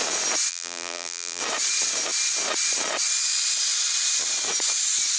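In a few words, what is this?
angle grinder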